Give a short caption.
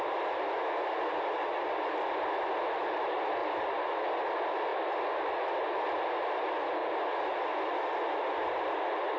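Steady hiss of FM radio static from a receiver tuned to the PO-101 amateur satellite's downlink, with no voice coming through the repeater.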